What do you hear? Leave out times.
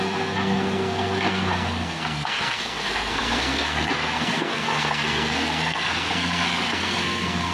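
Caterpillar D6R XL bulldozer's diesel engine working under load while pushing brush and fallen trees. The engine note drops and recovers several times as the blade bites.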